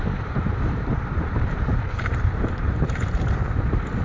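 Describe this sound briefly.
Wind buffeting the microphone of a camera riding on a moving electric scooter at speed: a steady rush of wind with a low, rumbling road noise beneath it.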